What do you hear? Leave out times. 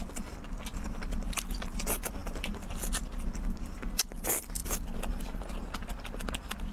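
Close-up eating sounds of a person peeling and eating shrimp: chewing and mouth noises with many short sharp clicks and crackles, over a steady low hum.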